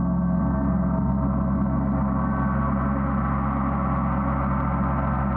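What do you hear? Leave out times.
A 38-inch Paiste Earth Year planet gong, tuned to C sharp at about 136 Hz, played with a soft mallet: a dense, sustained wash of ringing tones.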